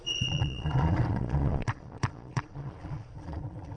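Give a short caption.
Paintball markers firing in irregular strings, with balls smacking against inflatable bunkers, over a loud, uneven rumble in a large indoor hall.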